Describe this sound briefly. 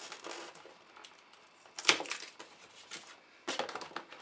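A cardboard gaming-mouse box and its clear plastic packaging being opened and handled: irregular rustles, crinkles and sharp clicks.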